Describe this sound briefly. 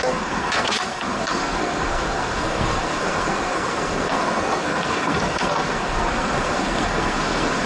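Steady rush of a shallow rocky river.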